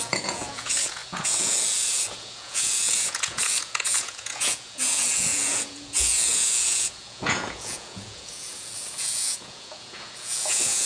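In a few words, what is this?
sprayer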